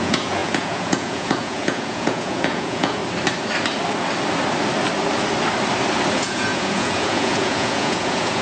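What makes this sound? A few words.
knocking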